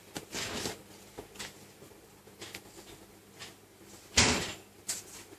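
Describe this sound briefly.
Handling sounds as a cardboard tissue box is lifted off and set back onto a lacquered wooden watch box: a few short, dull knocks and rustles.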